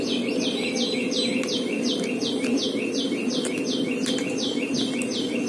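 A bird calling a rapid, even series of short high descending chirps, about four a second, over a steady low background hum, with a couple of faint clicks.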